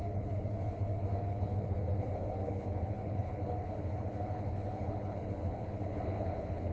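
Engine idling steadily with a low, even rumble.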